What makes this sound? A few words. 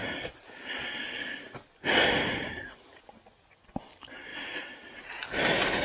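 breathing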